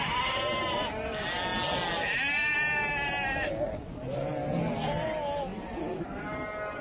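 A flock of sheep bleating, many calls overlapping one another, the loudest about two and a half seconds in.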